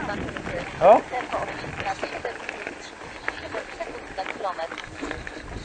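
Bicycle rolling over a gravel track: tyres crunching, with scattered clicks and rattles from the bike and wind on the microphone. A short, loud, rising vocal sound comes about a second in.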